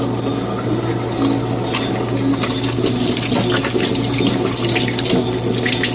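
Kitchen faucet running steadily through a spray head into a stainless steel sink while hands are rubbed and rinsed under the stream. One brief knock about halfway through.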